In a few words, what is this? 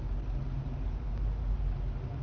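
car engine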